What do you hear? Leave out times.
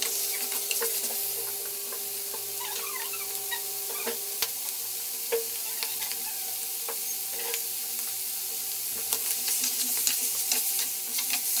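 Sliced onions, garlic and chicken liver sizzling in a hot oiled nonstick wok, with a spatula stirring and scraping the pan in short clicks and scrapes.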